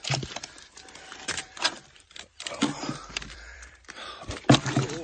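A man breathing hard and grunting three times while climbing a steep slope on foot, with footsteps and crackling brush underfoot.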